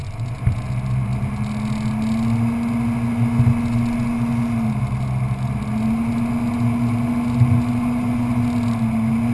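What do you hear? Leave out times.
Off-road vehicle engine running under way on sand, its note climbing, holding and dropping again several times as the throttle varies, over a steady rush of wind and tyres.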